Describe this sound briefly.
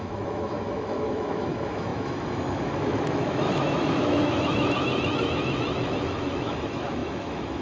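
A South Western Railway Class 450 Desiro electric multiple unit approaching and running past close by.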